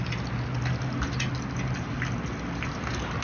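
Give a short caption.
German Shepherd puppy chewing raw chicken, with irregular wet crunches and clicks of teeth on meat and bone.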